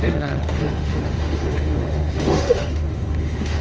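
A voice speaking briefly twice over a steady low hum.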